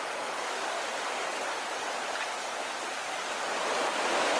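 Steady rush of flowing river water, growing louder near the end.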